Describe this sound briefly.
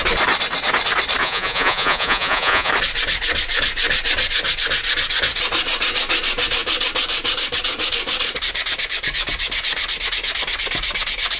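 Sandpaper rubbed by hand over the rusty steel shell of a Soviet firefighter's helmet, taking the rust off: quick, continuous scratchy back-and-forth strokes.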